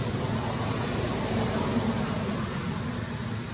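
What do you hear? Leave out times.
Insects droning with one steady high-pitched whine, over a low rumbling background noise.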